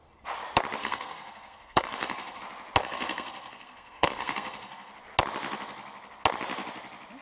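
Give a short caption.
Semi-automatic pistol shots fired in fast pairs and strings, each crack trailing off in echo, with short pauses between strings. Three brief high-pitched beeps stand out among them.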